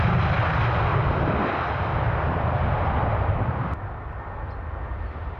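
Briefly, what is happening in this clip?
Jet airliner passing low overhead on its landing approach.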